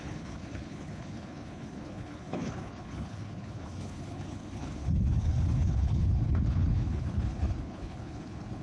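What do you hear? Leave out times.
Autocar front-loader garbage truck's diesel engine running at a distance as the truck drives away.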